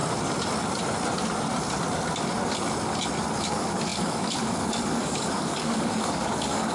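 Model railway train running on the track: a steady whirring with light, regular clicks of wheels over rail joints, about two to three a second, starting a little over one and a half seconds in.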